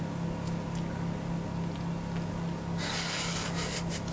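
A steady low hum, with a short breathy huff about three seconds in: someone breathing out hard around a mouthful of scalding-hot food.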